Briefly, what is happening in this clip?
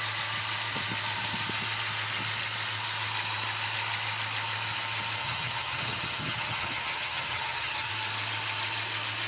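Ford 428 cubic-inch FE big-block V8, bored, with a mild cam, a Holley 750 carburettor, headers and Magnaflow exhaust, idling steadily.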